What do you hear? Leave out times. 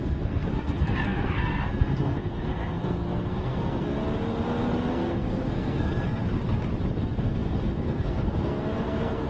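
Porsche sports car engine pulling hard at high revs, its pitch climbing and dropping again and again as the car accelerates and brakes between cones. Tires squeal in short bursts through the hard corners.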